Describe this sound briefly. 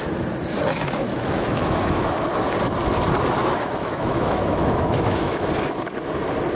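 Skateboard on concrete and pavement.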